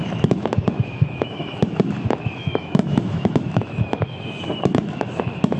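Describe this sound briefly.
Large starmine, a rapid-fire barrage of aerial firework shells, going off continuously: dense overlapping launch thumps and burst bangs with deep booms.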